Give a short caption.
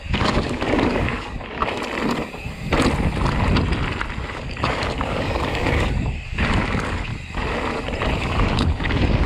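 Mountain bike descending loose slate scree: tyres crunching and skittering over the stones, with the bike rattling over rough ground and wind on the microphone.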